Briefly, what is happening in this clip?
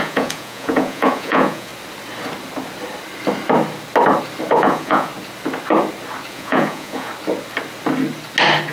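The steel shaft and its bushing on a Bridgeport rotary table's housing being worked by hand to free it during disassembly.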